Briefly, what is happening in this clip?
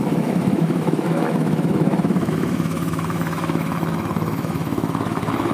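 Navy Seahawk helicopter hovering low overhead.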